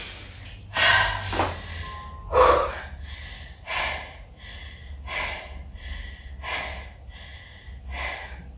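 A woman breathing hard, drawing quick, audible breaths in and out about once a second: catching her breath after a hard round of push-ups and knee tucks.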